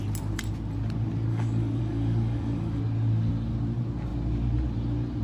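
A steady low motor hum, engine-like, with a few light clicks in the first second and a half.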